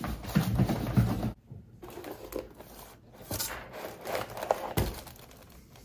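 Packaging crinkling and rustling as a helm is unwrapped from its box, in irregular handfuls with short pauses and a sharper click about five seconds in.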